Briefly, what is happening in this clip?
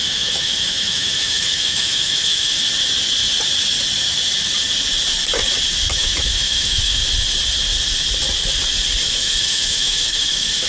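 Cicadas calling in a steady, continuous high chorus.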